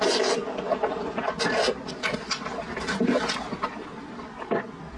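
Close-miked eating: a loud slurp of instant noodles at the start, then wet chewing and mouth smacks, and sips from a glass mug about three to four seconds in.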